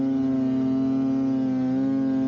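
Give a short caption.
Polaris Khaos 9R snowmobile's two-stroke twin engine running at steady high revs.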